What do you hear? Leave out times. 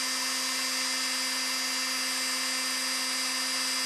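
Heat gun running steadily: an even electric blower whir with a constant hum.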